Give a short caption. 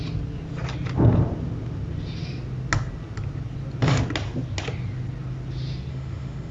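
Small scattered clicks and taps of multimeter probe tips touching diode leads on a circuit board during a diode check.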